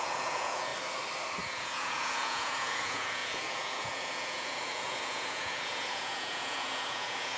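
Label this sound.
hair dryer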